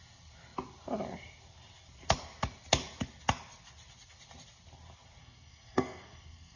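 Plastic spice container being handled while seasoning eggs: a handful of sharp clicks and taps, then a run of light quick ticks as the seasoning is shaken out, and one more click near the end.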